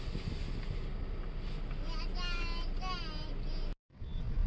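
Steady low rumble of a car's engine and cabin, heard from inside the car, with a soft voice briefly about two seconds in. The sound drops out for an instant about four seconds in and comes back louder.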